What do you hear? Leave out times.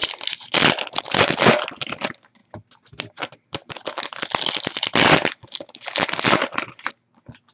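Trading-card pack wrappers being torn open and crumpled by hand, crinkling and crackling in several bursts with short pauses between.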